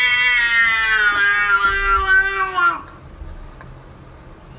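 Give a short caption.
Tabby cat meowing in long, drawn-out calls.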